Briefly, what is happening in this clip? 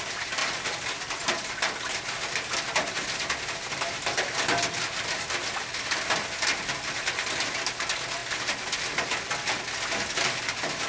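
Rain on a tin roof: a steady hiss of rain with irregular, sharp drop strikes on the metal.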